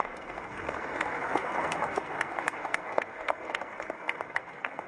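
Audience applauding: many hands clapping together, easing off slightly near the end.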